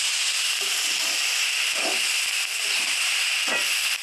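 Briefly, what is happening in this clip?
Chopped spring onion greens and diced potato sizzling in oil in a karahi, with a steady hiss, while a metal spatula scrapes and knocks against the pan as they are stirred.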